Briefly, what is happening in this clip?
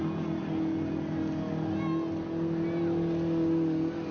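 Lifted mud-bog pickup truck's engine held at high, steady revs, the pitch wavering only slightly as the truck churns through deep mud.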